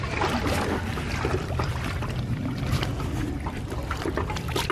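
Steady wind rumble on the microphone outdoors by the water, with faint scattered clicks and trickles of water around the wet fish cradle.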